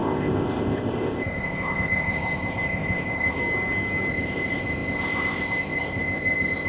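Shinkansen bullet train at a station platform: a steady rumble of the train, with a single steady high-pitched whine that comes in about one and a half seconds in and holds.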